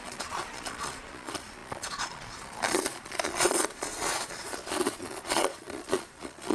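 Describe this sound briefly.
Close-up chewing and crunching of soft, foamy flavoured frozen ice chunks: a continuous run of small crunches, in denser runs now and then.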